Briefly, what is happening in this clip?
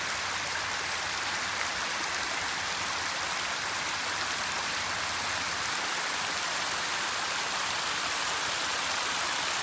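Steady rush of flowing water.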